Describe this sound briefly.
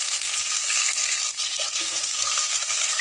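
Cubed, already-fried potatoes sizzling in hot oil with whole cumin seeds in a nonstick pot, a steady frying hiss, as a plastic spatula stirs them with a few light scrapes and knocks.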